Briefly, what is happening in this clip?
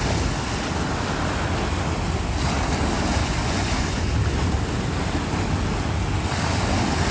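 Wind buffeting the microphone over steady water and wave noise, with a constant low rumble underneath and no sharp events.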